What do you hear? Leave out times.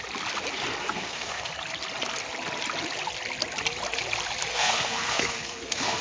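Water splashing and churning as a crowd of Nile tilapia thrash at the surface of a floating net cage, feeding. It is a continuous crackling patter with a few louder splashes scattered through.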